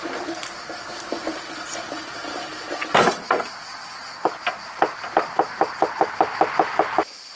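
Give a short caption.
Knife chopping garlic on a wooden cutting board.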